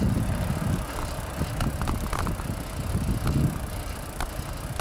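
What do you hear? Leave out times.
Wind buffeting the microphone of a camera moving along an asphalt lane.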